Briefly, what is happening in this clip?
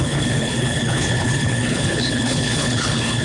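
A steady low machine hum with a thin, constant high whine over it. A few light clicks come early on, from plastic petri dishes and lids being handled.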